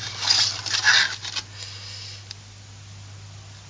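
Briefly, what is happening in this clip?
A handheld shaped paper punch snapping down through cardstock.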